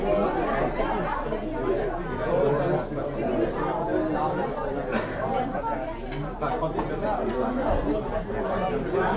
Mortagne. Restaurant terrace ambience
Harbour restaurant terrace. Ambience
Mortagne-sur-Gironde, France